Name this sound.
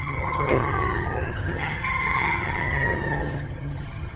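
rooster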